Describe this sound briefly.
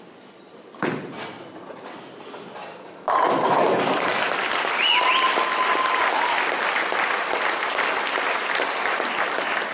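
Ten-pin bowling ball landing on the lane with a thud.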